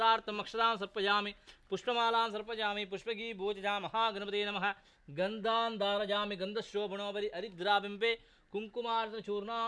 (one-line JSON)
{"title": "Eswaran Dharmaraja Kovil St, near Iyengar Bakery, Heritage Town, Puducherry, Inde - Pondicherry - Shri Vedapuriswarar Temple", "date": "2008-05-01 16:00:00", "description": "Pondicherry - Shri Vedapuriswarar Temple\nBénédiction", "latitude": "11.94", "longitude": "79.83", "altitude": "10", "timezone": "Asia/Kolkata"}